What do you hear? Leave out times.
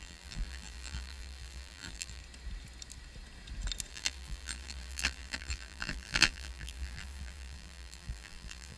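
Underwater sound on a scuba wreck dive.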